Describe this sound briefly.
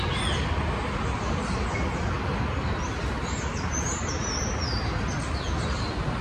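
Small birds chirping in several short, falling phrases, over a steady low rumble.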